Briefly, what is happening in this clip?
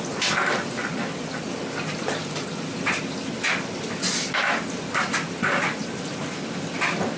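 Skateboard and scooter clattering on a hard floor while being ridden: irregular knocks and clacks, a couple of dozen scattered through, over a steady low hum.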